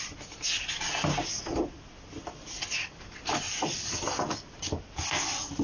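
Pages of a hardcover picture book being turned by hand: paper rustling and sliding, with a few soft taps as the book is handled, in a couple of separate bursts.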